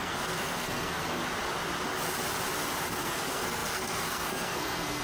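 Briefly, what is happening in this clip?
Textile mill machinery running: a steady, dense mechanical noise like a wide hiss, with a faint low hum underneath.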